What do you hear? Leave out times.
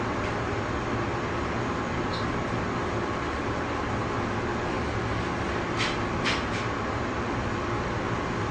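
Interior of a standing 117 series electric train car: a steady low hum from its onboard equipment while it waits to depart, with a few faint clicks and knocks scattered through.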